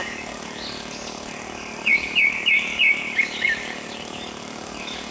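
A small bird chirping: scattered short rising-and-falling notes, with a run of about four quick chirps about two seconds in, over a faint, steady background.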